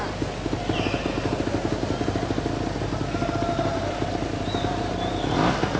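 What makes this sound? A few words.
clapping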